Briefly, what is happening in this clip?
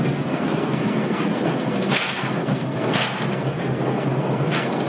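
Mine train rolling along its rails through a rock tunnel: a steady low rumble broken by irregular sharp clacks.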